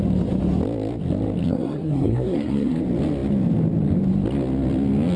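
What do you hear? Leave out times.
Suzuki RM-Z four-stroke motocross bike engine under race throttle, heard up close. Its pitch climbs and drops again and again as the rider accelerates, changes gear and backs off.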